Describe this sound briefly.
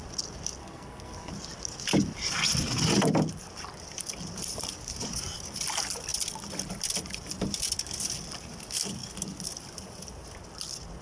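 Water lapping and sloshing against a small outrigger boat, with scattered light clicks and rustles from fishing line being handled.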